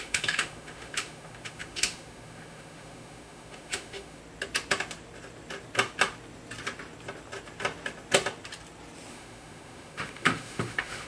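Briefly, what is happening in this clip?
Irregular light clicks and taps of a small screwdriver, screws and the metal case of a satellite receiver being handled and reassembled, with a few louder knocks in clusters.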